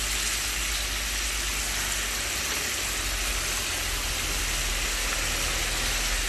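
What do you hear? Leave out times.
Chicken pieces deep-frying in a cast-iron pot of hot oil.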